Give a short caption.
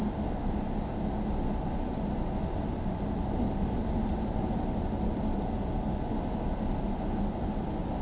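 A car driving: a steady low rumble of engine and road noise that keeps an even level throughout.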